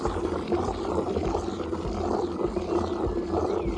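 Garden hose spray gun jetting water into a bucket of diluted car shampoo, a continuous gushing that agitates the mix into foam.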